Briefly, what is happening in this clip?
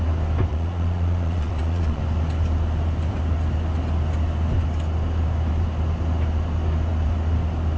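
Steady flight-deck noise of a Boeing 737-800 in flight: a low drone with rushing airflow and engine noise.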